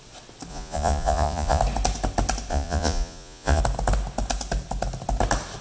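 Typing on a laptop keyboard: two quick runs of key clicks, the first starting about half a second in and lasting about two seconds, the second following a brief pause and stopping shortly before the end.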